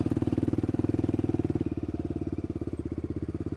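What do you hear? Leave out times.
Honda dual-sport motorcycle engine running while riding.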